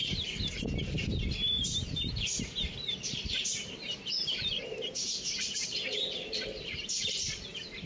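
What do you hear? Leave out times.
Young chicks peeping, many short high chirps overlapping. Several loud bursts of low noise cut in.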